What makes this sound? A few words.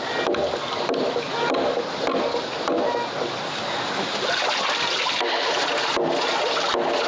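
wood, stream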